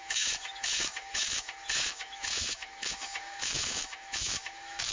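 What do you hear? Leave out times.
MIG (semi-automatic) welder arc crackling and sizzling as a steel muffler pipe seam is stitch-welded.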